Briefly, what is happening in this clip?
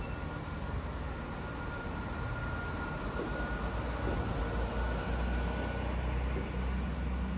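A GWR Class 166 Turbo diesel multiple unit pulls out under power.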